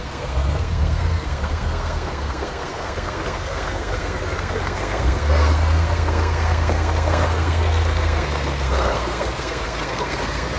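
Small mountain stream running and trickling over rocks, a steady even rush of water, with a low rumble coming and going twice.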